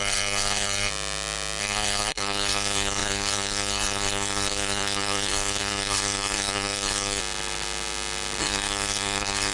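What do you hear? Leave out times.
Steady electrical buzz with many evenly spaced overtones, interference from the inverter that powers the lights.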